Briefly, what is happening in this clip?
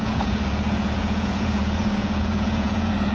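Fire truck's diesel engine running loudly with a steady low hum as the truck pulls out of the station bay.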